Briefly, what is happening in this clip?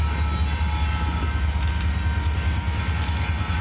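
Union Pacific GE AC45CCTE diesel-electric locomotives approaching slowly, a steady low engine rumble with thin steady high tones over it. A few sharp clicks come now and then.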